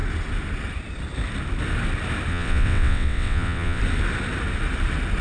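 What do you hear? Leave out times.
Wind buffeting a moving action camera's microphone as it goes downhill on a ski slope, with the hiss of sliding over packed snow.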